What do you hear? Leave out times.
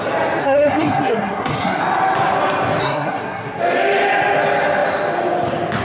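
A basketball bouncing on a hardwood gym floor, with many short thuds, over a steady mix of indistinct voices from players and onlookers echoing in a large gym hall.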